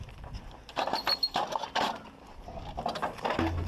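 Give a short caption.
Irregular knocks, clanks and rustling from soldiers moving about and handling gear at an M777 howitzer position.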